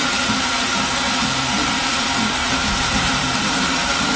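Roto Tisserie wind-up clockwork rotisserie motor running steadily as it turns a chicken on the spit.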